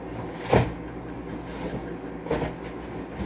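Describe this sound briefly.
Kitchen handling noises.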